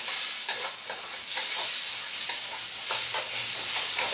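Diced beef rib meat sizzling in a lightly oiled pan over medium-high heat while being stirred, with the utensil scraping and clacking against the pan at irregular intervals over the steady sizzle.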